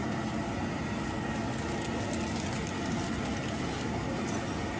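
Steady low rumble of busy street noise, traffic-like, with a light click just after the start.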